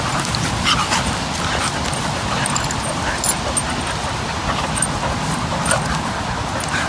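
A Staffordshire bull terrier–Rhodesian Ridgeback cross and a Husky–Pomeranian puppy play-wrestling: soft scuffling and snuffling with a few small clicks, over a steady low background noise.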